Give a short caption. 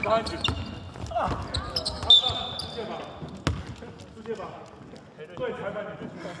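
A basketball bouncing on a wooden court in a large indoor arena, with sharp thuds scattered through the play, mixed with shouts and chatter from players and spectators.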